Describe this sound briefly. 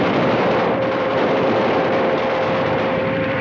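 Propeller aircraft engine droning steadily overhead, loud and unbroken, with a steady tone running through it.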